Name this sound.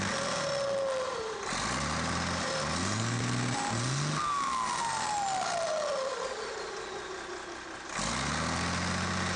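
turbocharger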